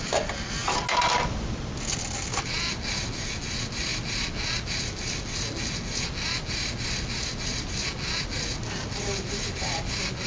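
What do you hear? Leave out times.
Lego Mindstorms NXT robot disc changer and external DVD drive at work.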